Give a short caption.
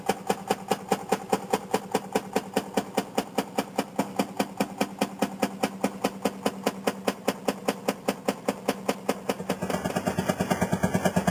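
Fairmont M-19 railroad motorcar's single-cylinder two-stroke engine running at idle with an even, rapid putt-putt of firing strokes.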